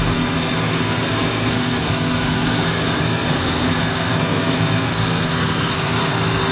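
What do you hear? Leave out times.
Matsuura five-axis vertical machining center running, heard from inside its enclosure as a steady mechanical hum and hiss with whining tones as the trunnion table tilts and rotates.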